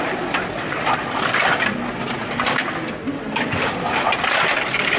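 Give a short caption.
Stiga table hockey game in play: irregular sharp clicks and clacks of the puck striking the plastic players and boards, mixed with the rattle of the metal control rods being pushed and spun.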